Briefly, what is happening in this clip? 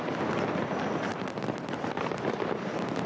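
Large professional fireworks display: a dense, continuous barrage of shells bursting and crackling, with many sharp bangs overlapping one another.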